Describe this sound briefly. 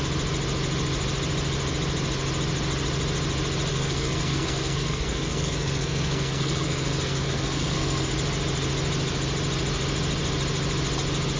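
Helicopter in flight: a steady, unbroken drone of engine and rotor with a strong low hum and a hiss over it.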